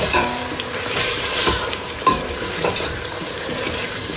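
Mutton pieces sizzling in oil and masala in a stainless steel pot while a spatula stirs them, with scrapes and knocks of the spatula against the pot, the sharpest about halfway through. The masala is being fried (bhuna) until it releases its oil.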